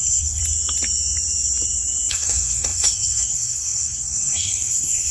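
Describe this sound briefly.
Steady high-pitched drone of a forest insect chorus.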